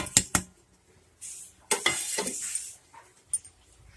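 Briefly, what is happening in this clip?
Dry ground spices being poured from a small steel plate into a brass plate, with a short hiss and a quick run of sharp metal clinks as the plates knock together.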